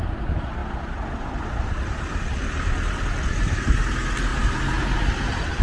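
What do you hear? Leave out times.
A Mitsubishi pickup truck drives past.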